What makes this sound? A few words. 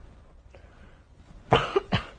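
cough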